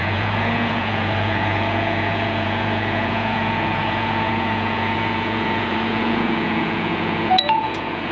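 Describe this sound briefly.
Diesel engine of a walking excavator running under hydraulic load, its note stepping up and down as the boom and legs move.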